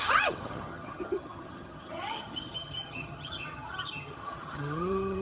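A sudden loud hiss at the start from the Boomerang roller coaster in its station, then a short high cry that rises and falls. Brief chirps follow in the middle, and a person's drawn-out voice comes near the end.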